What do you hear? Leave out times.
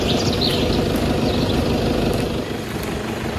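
Pickup truck engine running steadily at low speed while towing a trailer.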